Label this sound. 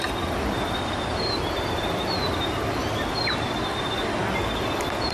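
birds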